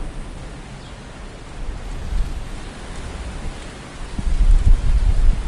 Επαρ.Οδ. Φιλώτας - Άρνισσα, Αντίγονος 530 70, Ελλάδα - Storm
Record by: Alexandros Hadjitimotheou
Περιφέρεια Δυτικής Μακεδονίας, Αποκεντρωμένη Διοίκηση Ηπείρου - Δυτικής Μακεδονίας, Ελλάς